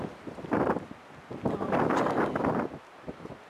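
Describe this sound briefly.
Wind buffeting the camera microphone in uneven gusts.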